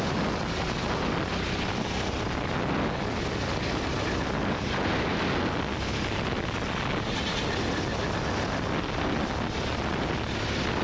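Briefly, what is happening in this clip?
Gasoline go-kart engine running hard through a lap, its pitch rising and falling as the throttle opens and closes through the corners, with wind buffeting the helmet-mounted camera's microphone.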